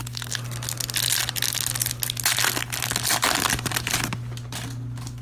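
Foil wrapper of an Upper Deck Series 1 hockey card pack being torn open and crinkled by hand, a few sharp crackles at first, then a dense run of tearing and crumpling in the middle that dies away.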